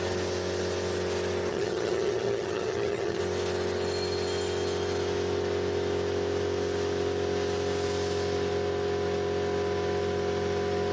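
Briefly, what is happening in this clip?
Multi-Vac industrial vacuum loader running steadily under load, a constant machine drone with a rushing of air as hay is drawn up a 4-inch hose and tool.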